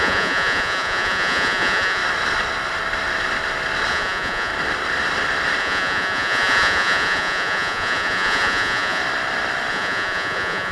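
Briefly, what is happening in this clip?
Suzuki Let's 4 50cc four-stroke scooter engine running under way, with wind rushing over the microphone.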